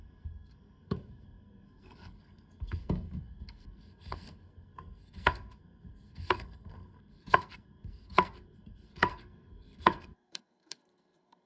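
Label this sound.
knife chopping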